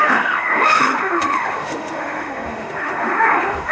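A litter of newborn puppies squeaking and whimpering, several at once, in thin, overlapping cries that rise and fall.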